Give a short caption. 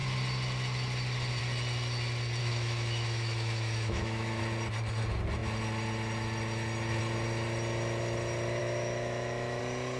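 Morgan race car's engine heard from onboard, running steadily at part throttle over wind and road noise.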